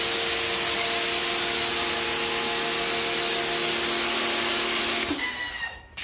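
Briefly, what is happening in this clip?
Pressure washer running, a steady motor-and-pump hum with the hiss of the water jet striking tiles.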